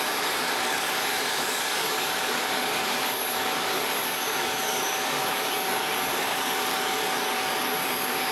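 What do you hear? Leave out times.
Steady turbine whine and rushing air from a parked Bombardier CRJ-900 regional jet.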